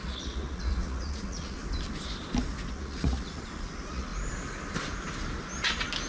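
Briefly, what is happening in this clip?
Outdoor ambience: scattered songbirds chirping over a low, uneven rumble of wind on the microphone, with a few sharp clicks.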